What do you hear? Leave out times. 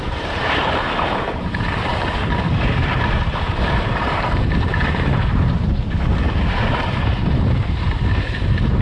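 Wind buffeting a skier's camera microphone at speed.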